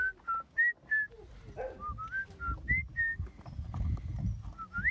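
A person whistling a run of short, clear notes that step up and down in pitch, with a quick upward glide near the end, calling puppies out of a wooden dog house. Under it come light thumps and rustling as the puppies scramble out over the doorway and the straw.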